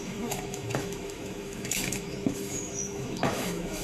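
A spoon tapping and scraping on steel cookware as sautéed drumstick leaves and onion are tipped into a steel bowl: a few faint clicks and taps, the loudest about three and a half seconds in, over a faint steady hum.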